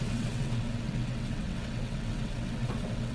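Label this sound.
range hood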